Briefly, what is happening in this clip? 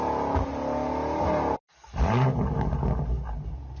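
BMW M5's V8 engine revving through an Akrapovič exhaust, the pitch climbing and falling with each rev.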